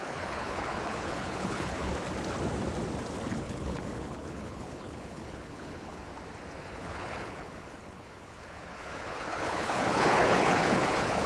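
Ocean surf: a steady wash of waves that eases off in the middle and swells up again near the end.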